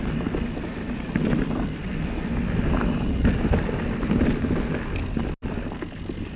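Mountain bike rolling down a dry dirt trail: a steady tyre rumble with many small clicks and rattles from the bike over rocks and roots, and wind on the microphone. The sound drops out for an instant a little after five seconds in.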